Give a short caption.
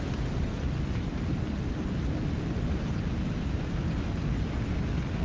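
Airport crash fire truck's turret water cannon spraying: a loud, steady rushing hiss of water.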